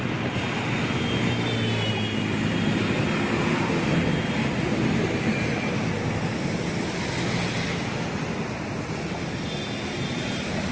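Steady noise of heavy road traffic on a wet highway flyover: engines droning under the hiss of tyres on the rain-soaked road.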